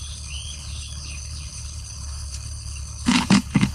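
Steady high-pitched insect buzzing over a low rumble, then, from about three seconds in, a quick run of sharp clicks and knocks.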